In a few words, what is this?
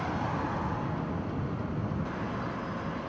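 car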